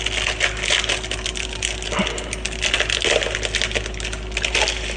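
Plastic card packaging being opened and the trading cards inside handled: a run of quick, irregular light clicks and crinkles.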